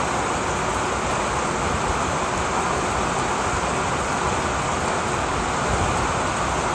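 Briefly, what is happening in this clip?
Steady rain falling on trees and foliage, an even dense hiss.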